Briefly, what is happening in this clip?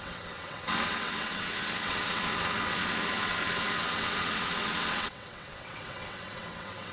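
Microwave oven running with a steady hum.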